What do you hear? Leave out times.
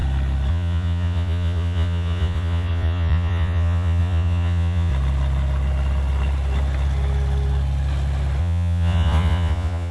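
Small crawler bulldozer's diesel engine running steadily as it pushes soil with its blade.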